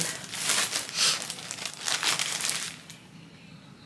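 Packaging crinkling and rustling in irregular bursts as clothes are handled, stopping about three seconds in.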